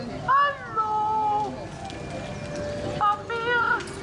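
High, drawn-out, wordless voice calls from the recorded sound track of the Holle Bolle Gijs talking waste-bin figures: one rising then held call about half a second in, and more calls near the end.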